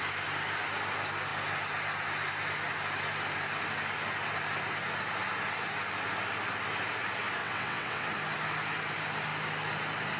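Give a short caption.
Fire engine's pump engine running steadily under the loud hiss of high-pressure water jets spraying from fire hoses.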